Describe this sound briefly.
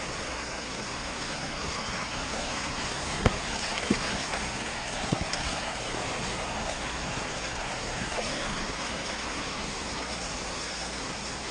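Shallow creek water rushing steadily over a rocky riffle, with a few short sharp knocks.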